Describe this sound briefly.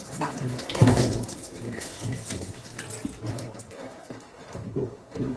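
Kitchen tap running into a stainless steel sink.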